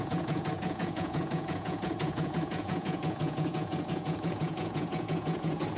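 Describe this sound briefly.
CNY portable computerized embroidery machine stitching a design: the needle strikes in a rapid, even rhythm over a steady motor hum. It is running a test stitch-out after repair for untidy embroidery, going smoothly without the thread breaking.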